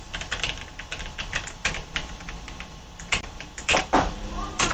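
Typing on a computer keyboard: quick runs of faint key clicks, with a few louder single keystrokes in the last second and a half.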